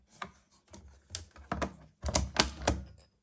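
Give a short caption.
Top-loading washing machine being closed by hand.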